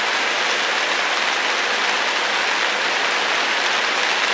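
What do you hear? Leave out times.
Steady rain falling on dense foliage, an even hiss.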